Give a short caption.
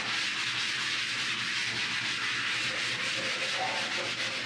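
Continuous dry scratching of quick writing strokes on a surface, a dense even rasp made of many rapid strokes, starting abruptly.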